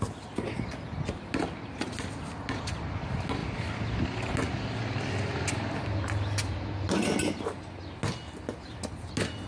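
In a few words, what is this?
basketball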